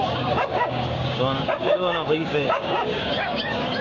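A dog yipping and whimpering in a run of short, high cries, over people's voices.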